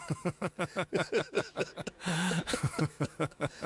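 A man laughing heartily in a long run of short bursts, about six a second, with a drawn-out stretch a little past the middle.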